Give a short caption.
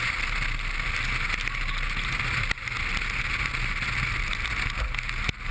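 Suzuki Swift rally car heard from inside the cabin, its engine working hard with the pitch rising and falling through the stage. Underneath is a steady hiss of tyres and spray on a wet road.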